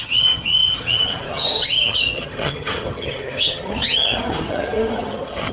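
Canaries calling in the breeding room: repeated short chirps, several of them glides in pitch, coming at irregular intervals.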